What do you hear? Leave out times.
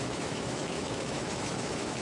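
Steady rain falling: an even hiss with the fine ticks of many individual drops.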